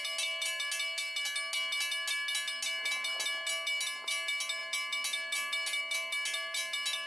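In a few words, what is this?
crossing bell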